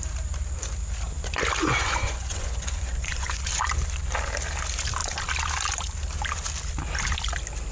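Bare hand scooping and digging through mud in shallow ditch water, making irregular sloshing and splashing sounds, the loudest about one and a half seconds in. The hand is digging out the burrow of a hooked eel snagged among roots.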